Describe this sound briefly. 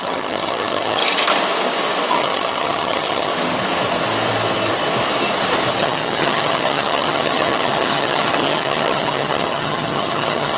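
Heavy rain drumming on a car's roof and windshield, heard from inside the cabin, with a few sharp clicks.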